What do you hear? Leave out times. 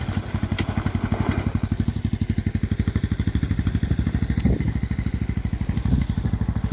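ATV engines running along a dirt track.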